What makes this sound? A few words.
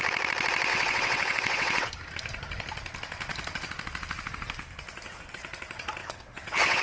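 gel blaster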